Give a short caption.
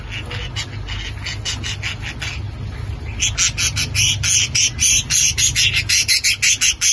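Budgerigars chirping in quick runs of short, high calls, in three bouts.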